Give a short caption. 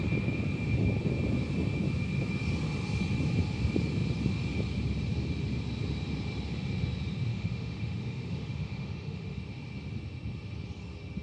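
Airbus A320 jet engines running as the airliner rolls past on the runway: a low rumble with a steady high whine.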